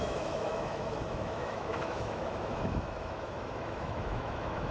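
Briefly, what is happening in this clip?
A SEPTA Silverliner IV electric commuter train pulling out while a CSX freight train passes on the next track.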